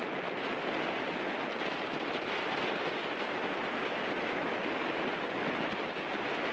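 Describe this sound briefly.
Steady rushing wind noise on the microphone, even and unbroken, with no oar strokes or engine note standing out.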